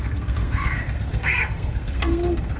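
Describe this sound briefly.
A crow cawing a few times.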